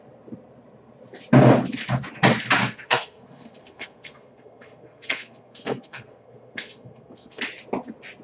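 Irregular clicks, knocks and rustles of things being handled on a workbench. There is a loud cluster of knocks about one and a half seconds in, then scattered lighter clicks.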